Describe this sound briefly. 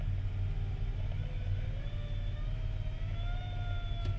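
Fire engine's engine and road rumble heard from inside the cab at highway speed, steady and loud.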